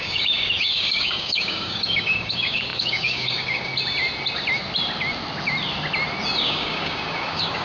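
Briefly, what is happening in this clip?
Birds chirping and twittering outdoors.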